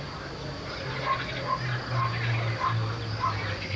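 Small animal calls: short chirps repeating roughly twice a second, with a faint high buzzing trill behind them and a steady low hum underneath.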